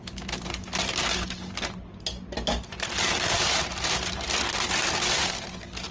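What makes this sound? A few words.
plastic bag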